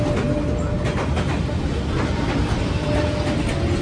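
Vietnam Railways passenger train passing at very close range: a steady low rumble of the carriages, with the wheels clicking over the rail joints.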